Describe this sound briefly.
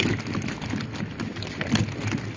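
Wet mesh keepnet full of live roach lifted onto a wooden deck: an irregular patter of small taps, drips and net rustling as water drains out and the fish flap in the mesh.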